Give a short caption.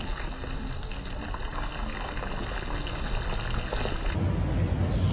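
Hot caramel sizzling and bubbling in a pan as it is stirred, with crackling like rain on a surface.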